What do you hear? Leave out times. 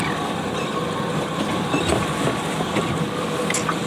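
Patrol boat's engine running steadily, with a few light knocks.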